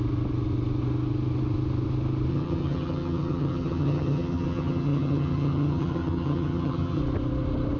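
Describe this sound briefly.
Yamaha MT-25's 250 cc parallel-twin engine running through an SC-Project slip-on exhaust at a steady cruise, the note drifting only slightly.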